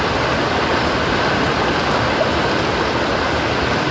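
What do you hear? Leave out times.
Shallow river rushing over rocks in small rapids: a steady, even wash of running water.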